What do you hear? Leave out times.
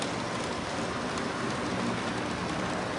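Model railway freight wagons rolling past on the track: a steady hiss of small metal wheels on the rails, with faint clicks.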